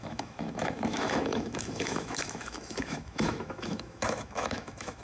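Hands kneading and pressing a large mass of thick white slime, giving irregular squishing and crackling pops, with one sharper pop about three seconds in.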